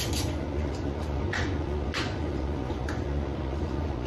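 Hands slapping aftershave splash onto a freshly shaved face: a few sharp pats close together at the start, then single pats about a second and a half, two seconds and three seconds in.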